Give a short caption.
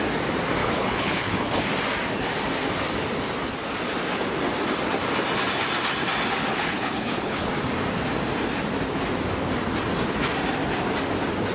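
Double-stack container freight train rolling on curved track: a steady, loud rumble and rattle of cars and wheels on the rail.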